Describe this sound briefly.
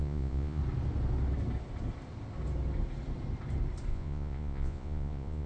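Running noise inside the cabin of a Mitsubishi Fuso MP35 one-step city bus: a steady low engine and road rumble, with the engine note rising and falling a few times as the bus speeds up and eases off.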